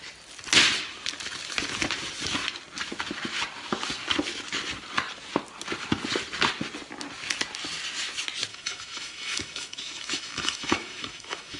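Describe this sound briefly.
Crinkling and rustling of a foil-lined plastic courier bag and plastic-wrapped parcel as it is handled and pulled open by hand.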